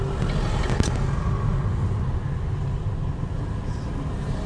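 Car engine and road rumble heard from inside the car's cabin, steady and low, with a single sharp click about a second in.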